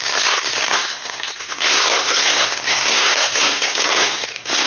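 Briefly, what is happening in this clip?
Plastic packaging crinkling and crackling as a pack of diamond-painting drill bags is handled, in an uneven run of crackles.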